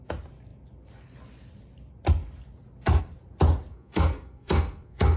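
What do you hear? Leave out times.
Soft sel roti rice-flour dough being kneaded by hand in a stainless steel bowl: a single slap.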